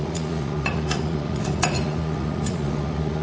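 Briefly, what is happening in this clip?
Light metallic clicks and ticks of an Allen key fitting into and turning the locking bolts on an ultrasonic welder's head, scattered irregularly over a steady low electrical hum.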